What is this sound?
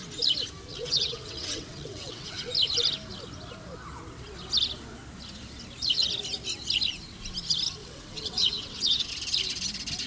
Soundscapes > Nature
empty schoolyard in Tunisia countryside
ambiance, ambience, birds, chicken, countryside, El-Kef, field-recording, school, school-yard, sparrow, sparrows, Tunisia, Tunisie, voices, women